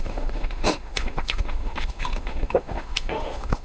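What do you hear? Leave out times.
Close-miked eating sounds: wet chewing, lip smacks and slurping of cellophane-noodle soup.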